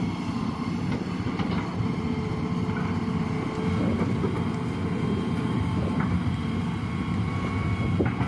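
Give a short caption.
Excavator's diesel engine running steadily under load, with a steady hydraulic whine over the drone and scattered sharp knocks.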